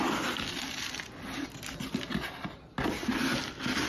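Dry rolled oats rustling and pattering as a hand works a measuring cup inside a cardboard oats canister. The rustling dips almost to silence just before three seconds in, then resumes with a sharp click.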